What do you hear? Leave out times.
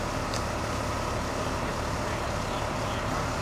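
Fire engine's diesel engine idling steadily with a low constant hum.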